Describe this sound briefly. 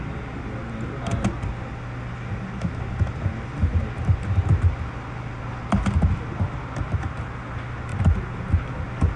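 Typing on a computer keyboard.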